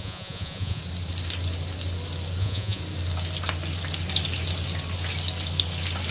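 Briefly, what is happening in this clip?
Battered whole onions (onion pakoras) deep-frying in hot oil: a steady sizzle with scattered crackles and pops, over a low steady hum.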